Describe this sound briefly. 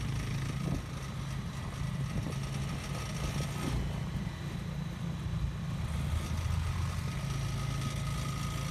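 Motorcycle engine of a Philippine tricycle (motorcycle with sidecar) running steadily while riding along a street, heard from inside the sidecar, with road noise.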